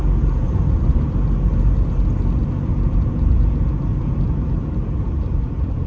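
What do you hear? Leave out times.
Car driving at low speed, heard from inside the cabin: a steady low rumble of engine and tyres on the road.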